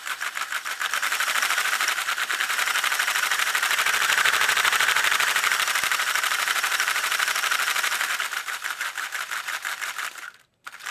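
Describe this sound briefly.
Lego Technic V-twin model engine running, its plastic pistons and linkages making a fast, steady clattering rattle.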